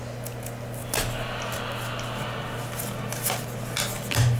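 Trading cards being handled and slid against one another, with a few sharp clicks and snaps; the loudest comes near the end. A steady low hum runs underneath.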